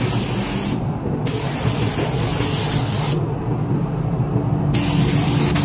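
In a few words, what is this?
spray gun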